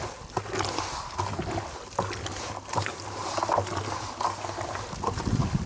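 Hands sloshing and squelching in a wet mash of fruit, broken eggs, jaggery and water inside a plastic drum, with irregular splashes and small clicks.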